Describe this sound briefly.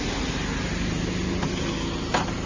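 Road vehicle noise, a steady rumble of traffic.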